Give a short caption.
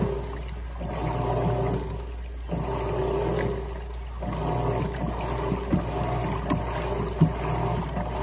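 Electrolux LTC15 top-loading washing machine agitating its load.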